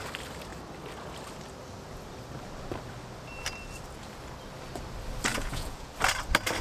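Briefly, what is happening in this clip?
Knocks and footfalls on the boards of a wooden dock.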